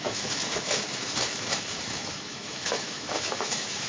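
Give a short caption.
Light, scattered tapping and clicking of kittens' paws and claws moving about on a wooden floor and wire mesh.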